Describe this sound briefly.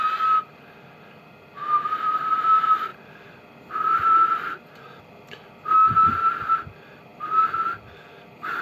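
A person whistling six short steady notes into the microphone of a Harris RF-301 HF transceiver in single-sideband (LSB) mode. It is a whistle test: each whistle drives the transmitter's output up on the wattmeter. The first note is the longest, and the last rises a little in pitch.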